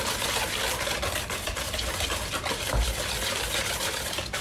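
Wire whisk beating a thick batter of mashed banana, sugar and eggs in a plastic mixing bowl: quick, repeated wet scraping strokes, with one low knock about three seconds in.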